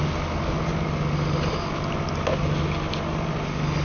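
A boat motor running with a steady low hum, with a light knock about two and a half seconds in.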